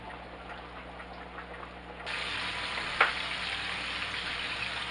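Chicken pieces frying in hot oil in a skillet: a steady sizzle and bubbling that grows louder and brighter a little over two seconds in, as the splatter screen comes off the pan. A single sharp click sounds about a second after that.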